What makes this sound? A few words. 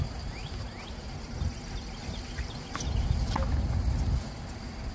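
tennis racket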